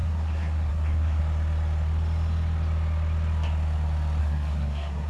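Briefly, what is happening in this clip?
Bobcat skid-steer loader's engine running steadily under load as its hydraulic auger bores a fence post hole into the ground.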